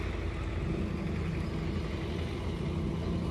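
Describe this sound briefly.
A motor vehicle's engine idling with a steady low hum.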